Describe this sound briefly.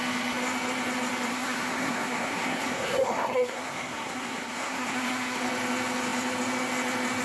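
Countertop blender's motor running steadily, liquefying watermelon chunks into juice.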